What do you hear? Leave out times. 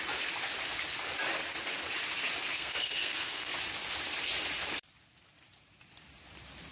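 Steady rain falling on leaves, a dense even hiss.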